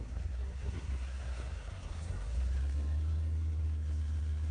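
Off-road side-by-side's engine running as it drives through muddy water, with water splashing against the tires and body. The engine hum gets louder and steadier about two and a half seconds in.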